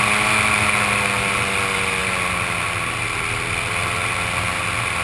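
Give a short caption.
Powered paraglider trike's engine and propeller running steadily in flight.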